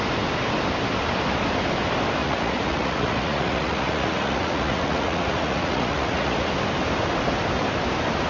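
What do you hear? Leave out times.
Rushing water of a mountain stream's cascades and waterfall, a steady rush, running high after rain.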